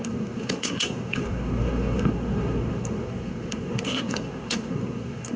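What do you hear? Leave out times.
Scattered small clicks and taps as BBs are pressed one by one into the chambers of an airsoft revolver's swung-out cylinder, with metal handling clicks from the revolver.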